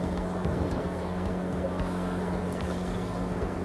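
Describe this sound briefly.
Fishing boat's engine running steadily, a constant hum.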